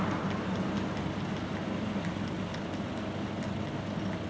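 Steady city street traffic noise: a continuous low drone with a steady hum from vehicles, with faint light clicks scattered through it.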